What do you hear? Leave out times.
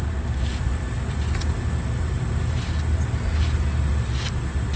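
A steady low rumble, with faint metallic clicks as the spindle nut on a drum-brake front hub is turned off by hand.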